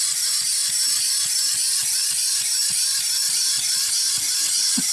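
Wind-up clockwork mechanism of a small plastic 2003 Burger King 'Hat Trick' Thing 1 and Thing 2 toy, running down after being wound. It makes a steady fast whir with rapid ratcheting ticks as the two figures hop along in their hats.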